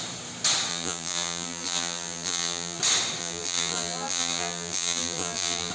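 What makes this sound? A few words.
hydraulic pump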